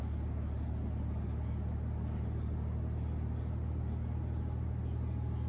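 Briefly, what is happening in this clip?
Cabin sound aboard a New Flyer XDE60 hybrid articulated bus: its Cummins ISL9 six-cylinder diesel runs under way with a steady low drone.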